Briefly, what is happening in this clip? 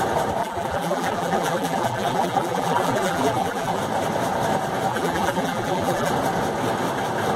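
Steady, unbroken mechanical hum of a running motor.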